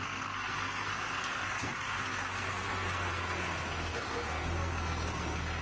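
Diesel engine of a MAN fire engine running slowly and steadily as the truck creeps past, laying a hose line. A single sharp click comes about one and a half seconds in.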